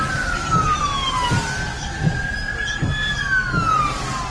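Emergency vehicle siren wailing in long sweeps. It glides down, rises about one and a half seconds in, holds high, then falls slowly again near the end. Steady wind-driven rain noise runs underneath.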